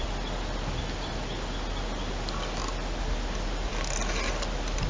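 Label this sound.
ambience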